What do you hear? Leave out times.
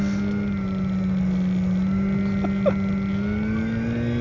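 Electric motor and propeller of an FMS Pitts RC biplane running in flight with a steady droning hum.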